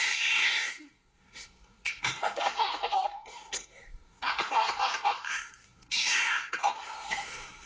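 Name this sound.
baby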